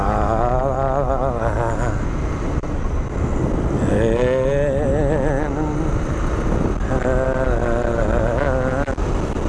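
Motorcycle engine heard from an onboard camera over a steady wash of wind and road noise. Its pitch falls as the bike slows into a bend, rises again as it accelerates out, and holds fairly steady near the end.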